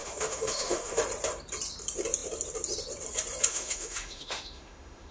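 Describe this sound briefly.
Wire whisk stirring flour through a fine-mesh metal sieve.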